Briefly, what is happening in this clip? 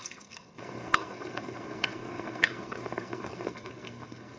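Cooking at a pan of chicken and aged kimchi on an induction cooktop.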